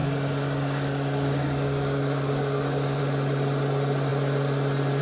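Steady electrical hum with an even hiss of moving air, the blower of a hot air reflow station left running.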